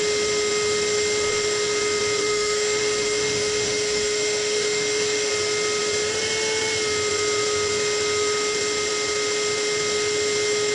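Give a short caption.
A motor-driven machine running steadily.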